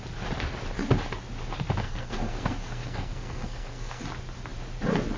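English bulldog puppies scuffling in play on a blanket: scattered soft thumps and scratches of paws and bodies. About five seconds in, a puppy starts to growl in play.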